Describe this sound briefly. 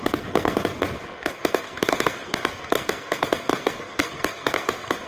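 Fireworks display.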